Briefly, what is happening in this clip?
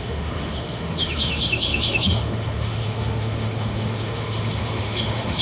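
Northern cardinal singing.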